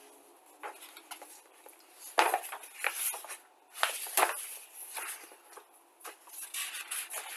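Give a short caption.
Large paper instruction sheets of a plastic model kit rustling and crinkling as they are handled, lifted and their pages turned, in irregular uneven bouts.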